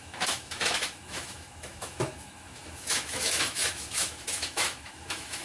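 Saucepan of egg soup at the boil, giving irregular sharp pops and clicks several times a second over a low steady hum.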